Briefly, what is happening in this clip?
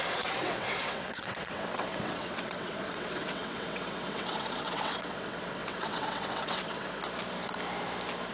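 Handling noise: scattered clicks and rustling.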